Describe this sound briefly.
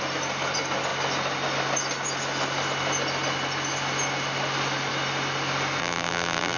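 Fire-ground noise: a steady engine hum from fire vehicles runs under a constant hissing rush of water spray and burning debris, with occasional faint crackles.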